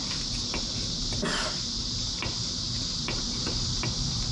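Occasional light clicks and clinks of bolts, washers and tools being handled at a small engine while oil cooler lines are bolted on, over a steady high hiss.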